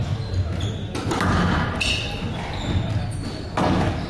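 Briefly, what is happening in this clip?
Squash rally: the ball struck by rackets and slapping off the court walls in irregular sharp knocks, with thuds of the players' footwork on the court floor. The knocks ring on briefly in the hall.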